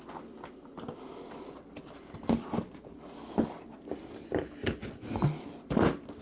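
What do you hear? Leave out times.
Rear seat of a 2019 BMW R 1250 GS Adventure being pushed down and latched onto the bike over bundled wiring.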